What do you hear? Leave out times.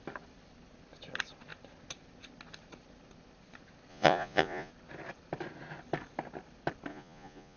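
Handling noise: scattered clicks, taps and light scrapes of small objects being worked by hand.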